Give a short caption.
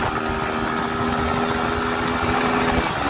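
Suzuki Gixxer SF 250's single-cylinder engine accelerating hard from a standstill through the gears.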